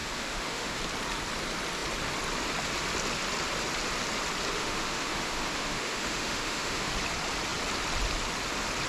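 Steady, even rushing noise, of the kind running water makes, with no break.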